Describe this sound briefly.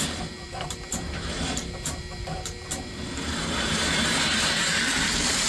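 A small electric motor whirring in four long passes, each swelling up and fading away, with a few sharp clicks in between.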